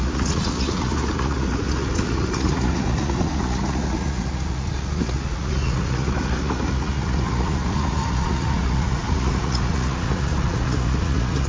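Diesel engine of a small bulldozer running steadily, with scattered light clanks and knocks over it; the engine note shifts slightly about five and a half seconds in.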